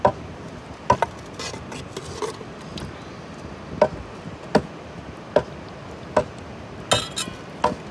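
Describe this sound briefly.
A metal spoon clinking and scraping against a steel bowl of cooked food.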